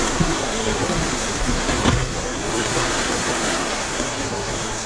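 Loud, steady rush of whitewater from a river rapid around an inflatable raft, swollen and fast after heavy rain, with wind buffeting the microphone.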